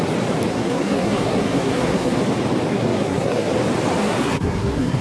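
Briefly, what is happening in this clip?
Choppy river waves breaking and washing on a sandy shore, with wind.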